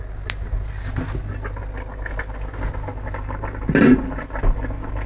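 Chicken and water simmering in a lidded pan, with faint crackling and ticking. A sharp click about half a second in and a loud knock about four seconds in.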